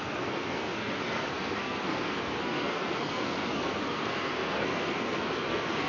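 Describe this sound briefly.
Ocean surf breaking along a rocky shore: a continuous rushing noise that swells and eases slightly.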